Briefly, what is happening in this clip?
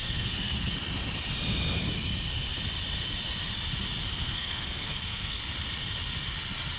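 Zipline trolley's pulley wheels running along the steel cable at speed: a steady, loud whirring rush with a low rumble that swells and eases a few times, mixed with wind on the microphone.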